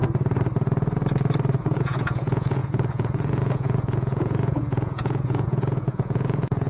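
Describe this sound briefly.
Dirt bike engine running loud and close while the bike is ridden over a rough trail, with frequent knocks and rattles from the bike over the ground.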